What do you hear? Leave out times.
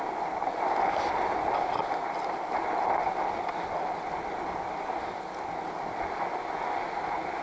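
Steady rolling noise of a Northrock XC00 fat bike's wide tires on snow, mixed with wind on the microphone, with a couple of sharp knocks from bumps.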